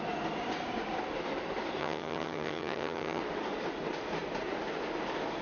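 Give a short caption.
New York City subway train pulling out of a station.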